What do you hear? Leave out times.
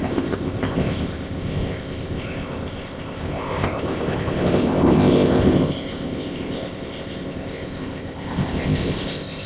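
CSX double-stack intermodal freight train rolling past: a steady rumble of container cars, with the wheels squealing on the rails.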